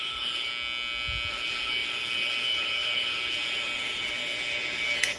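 Cordless hair trimmer running with its blade pressed to a man's lips, giving a steady high-pitched buzz that cuts off with a click about four and a half seconds in.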